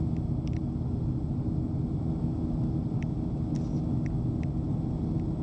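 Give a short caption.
Jet airliner's engines and airflow heard inside the passenger cabin: a steady, loud rumble with a low hum, and a few faint clicks from cabin fittings now and then.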